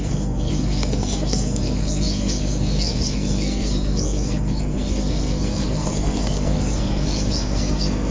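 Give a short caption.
Wild birds chirping, with many short high chirps repeating throughout, over a steady low hum.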